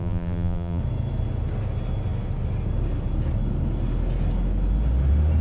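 Cabin noise of a Jelcz M121I city bus under way: a steady low diesel engine drone with road rumble. The engine note drops in pitch and grows louder about five seconds in.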